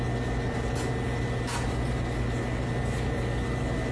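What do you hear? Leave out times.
Steady low machine hum with a faint high whine behind it, broken by a few light clicks.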